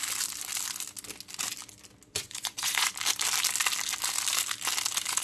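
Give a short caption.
Thin clear plastic parts bag crinkling and rustling as it is handled and opened to get a small part out.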